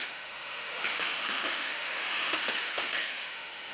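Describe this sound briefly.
Train passing close by.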